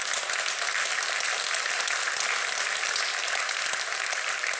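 Loud audience applause: many hands clapping at once.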